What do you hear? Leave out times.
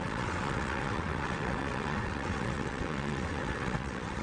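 Freight cars of a CSX freight train rolling past close by: a steady rumble of steel wheels on rail, with a run of clicks from the wheels crossing rail joints.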